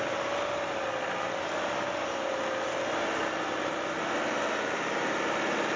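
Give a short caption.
Land Rover Defender 90 engine revving hard under load off-road.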